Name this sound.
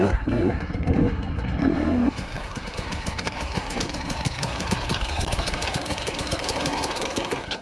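motorcycle engine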